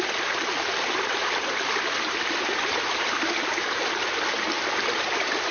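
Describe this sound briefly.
Fast-flowing forest stream rushing and splashing steadily over its bed, an even unbroken wash of water noise.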